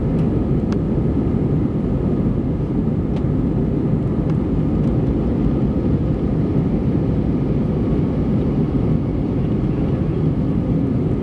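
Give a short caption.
Steady cabin noise of a jet airliner in flight, heard from a window seat: an even, low rumble of engines and rushing air.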